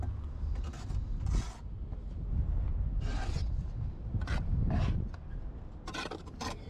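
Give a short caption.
Bricklaying work: a steel trowel scraping mortar and clay bricks scraped and set into a mortar bed, a scatter of irregular scrapes and knocks over a steady low rumble.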